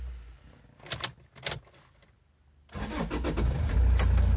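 A few clicks of the key in the ignition, a short pause, then the Toyota Yaris D-4D 1.4-litre four-cylinder diesel cranks and catches about three seconds in, settling into a steady idle.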